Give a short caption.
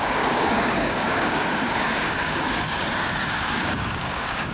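Two-tone siren horns of a Scania P310 aerial rescue pump fire engine, faint under a loud, steady wash of traffic and tyres on a wet road.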